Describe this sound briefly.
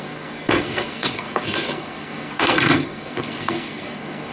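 Kitchen utensils being handled on a counter: a plastic measuring cup and the lid of a plastic flour canister knocking and clicking. There are scattered knocks.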